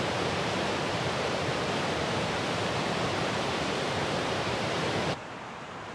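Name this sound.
river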